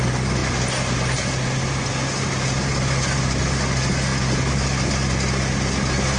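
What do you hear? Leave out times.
Yanmar tractor's diesel engine running steadily as it travels at road speed, heard from close behind along with the following vehicle's own engine and wind noise.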